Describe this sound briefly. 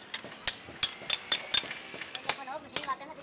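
Hand hammer striking a leaf-spring steel cleaver blade on a steel anvil block.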